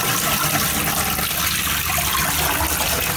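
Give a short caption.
Toto Aquia wall-mounted dual-flush toilet finishing its flush.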